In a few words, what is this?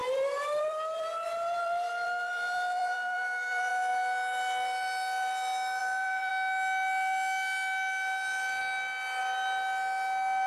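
warning siren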